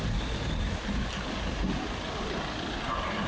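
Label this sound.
traffic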